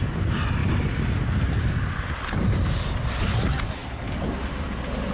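Wind buffeting the microphone of a handheld camera on a moving bicycle: an uneven low rumble, with louder gusts about two and a half to three and a half seconds in.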